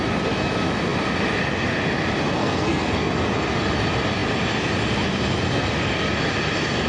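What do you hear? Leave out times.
Jet aircraft engines running steadily: a constant rush with faint high whining tones held at one pitch.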